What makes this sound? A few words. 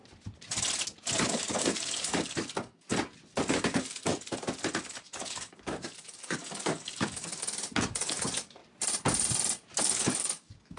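balloon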